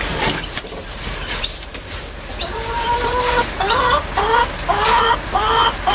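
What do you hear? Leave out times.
Domestic chickens clucking in a coop.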